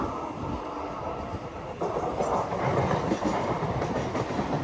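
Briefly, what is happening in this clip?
Mumbai suburban local train (electric multiple unit) running at speed, heard from its open doorway: a steady rumble with clickety-clack of the wheels over rail joints.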